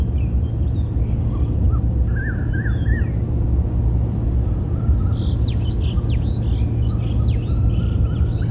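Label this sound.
bird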